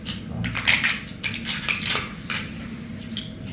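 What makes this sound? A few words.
handled objects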